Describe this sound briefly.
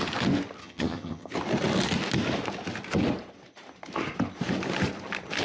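A German shepherd tearing and clawing at a large cardboard box: cardboard ripping, crumpling and scraping in long loud runs broken by short pauses.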